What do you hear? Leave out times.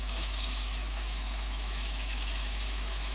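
Onion and tomato masala sizzling steadily in hot oil in a pan on the stove.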